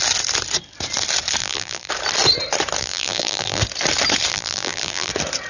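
Aluminium foil crinkling and tearing as a foil-wrapped parcel is peeled open by hand: a dense run of irregular crackles, with a brief pause just under a second in.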